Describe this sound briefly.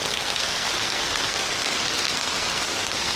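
Steady rain falling on leaves and the forest floor, an even hiss with many individual drops ticking throughout.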